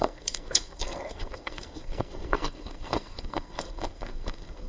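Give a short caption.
Close-miked eating of large chili-marinated shell-on shrimp: bites, crunching of shell and wet chewing.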